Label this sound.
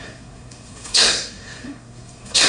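breathing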